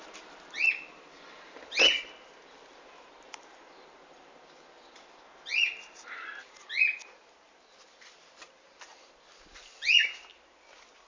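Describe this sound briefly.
A bird calling.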